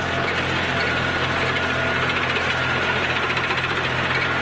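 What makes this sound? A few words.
tractor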